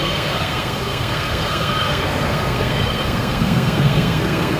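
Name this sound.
jet engine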